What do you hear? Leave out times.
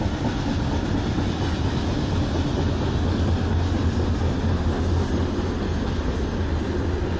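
A VL10U electric locomotive and its freight train passing.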